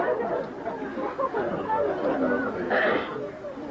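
Speech only: a person talking, with other voices chattering over it.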